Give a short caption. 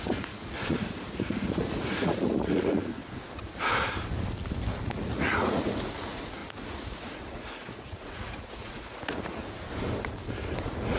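Skis swishing and scraping through snow on a descent, in a series of turns, with wind buffeting the microphone.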